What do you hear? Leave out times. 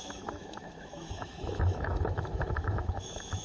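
Scuba divers breathing underwater through their regulators.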